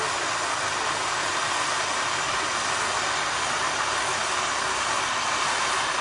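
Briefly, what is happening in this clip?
Handheld gas torch burning with a steady hiss as it heats body lead.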